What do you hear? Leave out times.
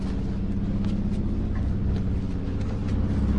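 Low, droning suspense score from a film soundtrack, with sustained deep tones over a rumbling bed, slowly swelling louder.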